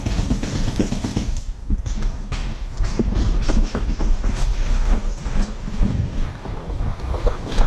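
Low rumble of wind and handling noise on a worn action camera while the wearer runs, with footsteps on dry leaf litter and irregular clicks and knocks throughout.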